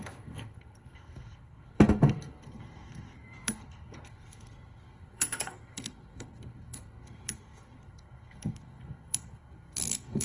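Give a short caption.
Metal carburetor parts and a screwdriver clicking, tapping and scraping on a wooden workbench as a twin Keihin CV carburetor rack is taken apart by hand. A few louder scrapes and clunks stand out among the light clicks.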